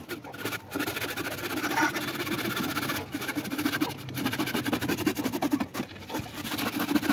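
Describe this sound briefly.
Hand saw cutting through a wooden plank in repeated back-and-forth strokes.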